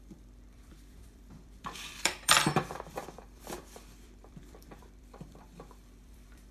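Clatter of a knife and a plastic rolling pin on a stone countertop about one and a half seconds in, as the knife is put down and the rolling pin taken up, then soft scattered knocks as the rolling pin rolls over sheet pasta dough.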